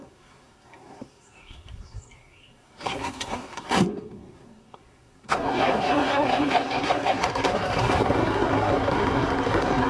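International 574 tractor's diesel engine being started with its newly replaced Thermostart heat plug: short bursts of noise, then the engine catches about five seconds in and runs steadily.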